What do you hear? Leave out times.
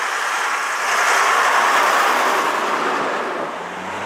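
Vintage AEC Regent RT double-decker bus driving past close by, its diesel engine drone and road noise swelling and fading as it passes, among other street traffic.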